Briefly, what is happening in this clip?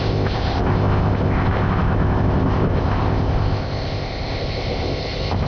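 Harley-Davidson motorcycle engine running under way through a series of curves, with wind rushing over the camera microphone.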